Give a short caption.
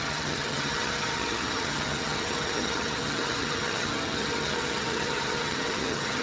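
Jointer running and planing a long jarrah board fed across its cutterhead: a steady machine noise.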